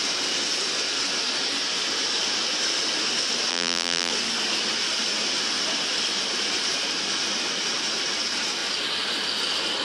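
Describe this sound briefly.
Freight train of hopper wagons rolling past close by: a loud, steady noise of wheels on the rails with a high-pitched ring.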